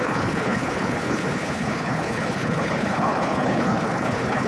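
Aerial lift truck's engine idling steadily.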